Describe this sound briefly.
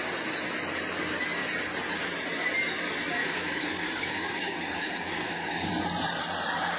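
Fiat Allis crawler tractor pulling a deep plough through dry soil: its diesel engine working steadily under load, with a steady high squeal from the tracks and implement over the engine.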